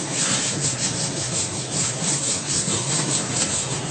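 A duster rubbed quickly back and forth across a whiteboard, wiping off marker writing in an even run of swishing strokes, about three to four a second.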